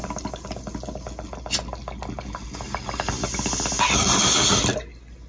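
Water bubbling in an 18-inch glass beaker bong as smoke is drawn through it: a fast, steady bubbling that grows louder, ending about four seconds in with a brief louder rush that cuts off suddenly.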